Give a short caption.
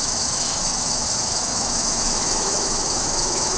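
Steady high-pitched chorus of insects buzzing in the forest.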